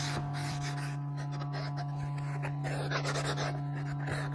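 Hand sandpaper rubbed in short, irregular strokes over the edges of a freshly routed juice groove in an oak board, smoothing edges that are sharp from the router. A steady low hum runs underneath.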